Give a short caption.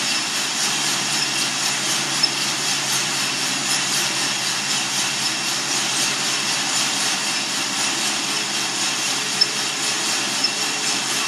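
Coffee-Tech FZ-94 drum lab roaster running mid-roast: a steady rushing hiss with a low rattling rumble from the turning drum and tumbling beans.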